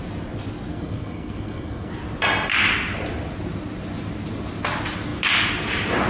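Snooker shot: the cue tip strikes the cue ball and the balls click sharply against each other. There are two quick clicks about two seconds in and two more about four and a half seconds in, each ringing briefly.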